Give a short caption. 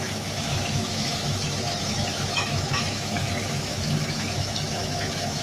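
Fish frying in hot oil in a stainless-steel pot, sizzling steadily, with a fork turning the pieces.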